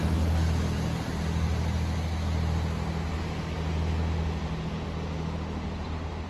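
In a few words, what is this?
diesel train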